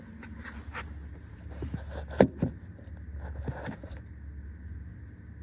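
Metal clanks, knocks and rattles as an engine and transmission are worked out of a truck's engine bay, the loudest a sharp knock about two and a half seconds in, over a steady low hum.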